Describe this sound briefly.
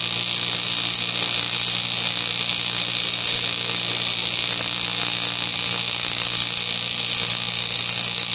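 AC TIG welding arc running on 3 mm aluminium sheet: a steady hiss with an electrical hum underneath.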